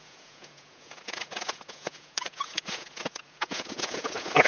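Cardboard shipping box being opened by hand, its packing tape and flaps crackling, rustling and scraping in a quick run of short noises after a quiet first second, loudest near the end.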